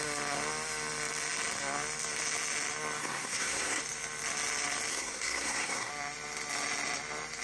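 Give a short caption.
YesWelder YWM-211P pulse MIG arc welding aluminum in single-pulse mode.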